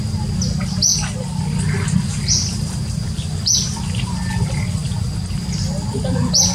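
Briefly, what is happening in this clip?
A small bird chirping: about a dozen short, high chirps at irregular intervals, sometimes two in quick succession, over a steady low rumble, with a few sharp clicks between them.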